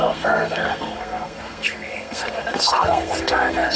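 Hushed whispered speech, breathy and without voiced tone.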